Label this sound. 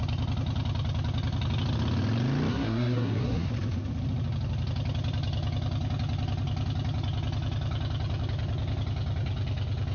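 motorcycle engine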